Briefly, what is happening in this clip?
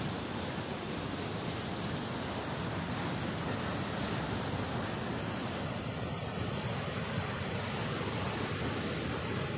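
A waterfall and the whitewater cascades below it rushing steadily over boulders.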